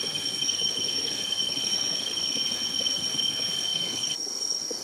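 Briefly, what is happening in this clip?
Steady white-noise hiss with a thin, high whistling tone held throughout.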